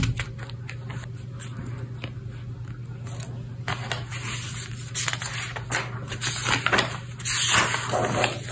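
Pages of a thick Hobonichi Cousin planner being turned and handled: dry rustling and crinkling of thin paper with soft taps, busiest about three-quarters of the way in.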